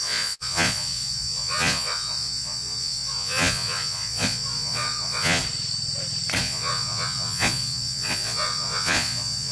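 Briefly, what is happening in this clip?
Insects trilling steadily in a high, even drone.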